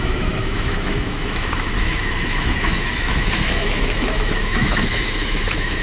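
ScotRail Class 380 electric multiple unit pulling away from the platform and moving off, with a steady running rumble and a thin high whine that comes in about a third of the way through.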